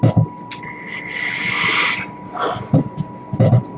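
A long drag on a vape mod: an airy hiss of breath drawn through the atomizer for about a second and a half, then short breathy sounds as the vapour is let out.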